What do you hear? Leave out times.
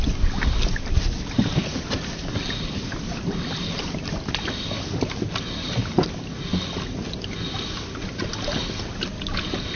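Small wind-driven waves lapping and slapping against the hull of a drifting boat, a run of irregular little splashes and knocks.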